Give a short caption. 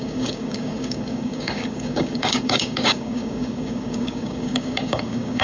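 A wooden spoon and a metal spoon stirring a mayonnaise mixture in a small bowl, clicking and scraping against the bowl now and then.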